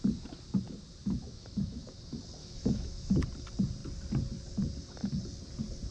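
Water slapping against the hull of a plastic sit-on-top pedal kayak as it moves across light chop, with low slaps about twice a second.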